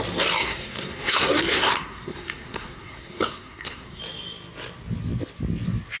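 Steel ladle stirring a thick goat lung and liver gravy in a large aluminium pot, with clicks and scrapes against the pot and a louder sloshing stir about a second in.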